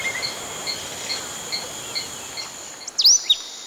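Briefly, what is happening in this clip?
Birds chirping outdoors.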